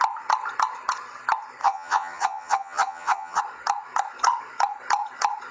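A person making sharp clicks at the mouth in a steady, even run of about three a second.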